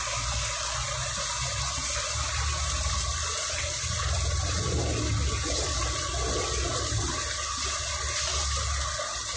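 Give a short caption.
Jackfruit and coconut milk cooking in a wok on a gas stove, a steady hiss with a few light clicks.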